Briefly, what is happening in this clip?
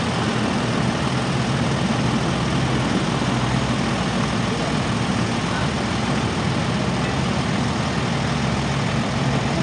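Mercedes-Benz Unimog Proto trial truck's engine running steadily without revving up as it crawls slowly over dirt mounds.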